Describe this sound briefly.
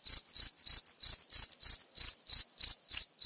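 Insect chirping in a fast, even rhythm.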